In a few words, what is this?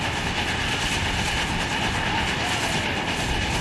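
miniature train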